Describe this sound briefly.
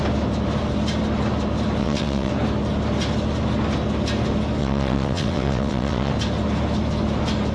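Farm tractor engine running steadily while pulling a small square hay baler, its plunger clacking at an even beat.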